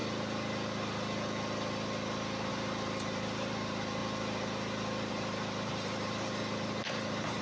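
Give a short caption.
Steady machine hum with a few fixed tones running unchanged.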